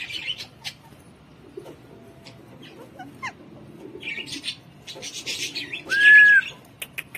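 Indian ringneck parakeet chattering in short scratchy bursts, with one loud whistled note about five and a half seconds in, followed by a quick run of short clicks near the end.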